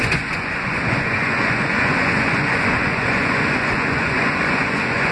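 Kawasaki R160B subway train with Siemens propulsion running at speed, heard from inside the car: a steady rush of wheels on rail and moving air.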